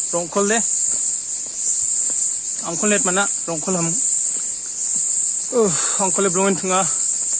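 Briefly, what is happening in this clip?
Steady high-pitched insect chorus, a continuous shrill buzz with a gentle pulsing, running under a man's talking.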